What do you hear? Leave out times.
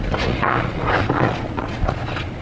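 Paperback colouring books being handled and their pages flipped.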